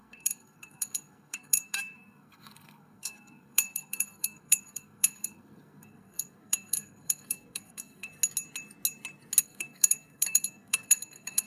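Glass stirring rod clinking against the inside of a glass beaker as a solution is stirred: quick, irregular clinks, several a second, each with a short bright ring, with a brief pause about two and a half seconds in.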